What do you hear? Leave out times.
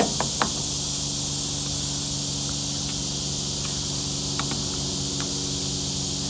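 Wrench clinking and scraping on a battery's terminal clamp.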